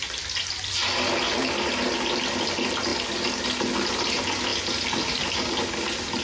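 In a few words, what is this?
frying onions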